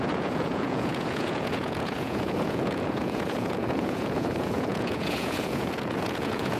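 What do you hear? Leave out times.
Motorboat under way at speed, around 27 mph: a steady engine drone with a pulsing low hum.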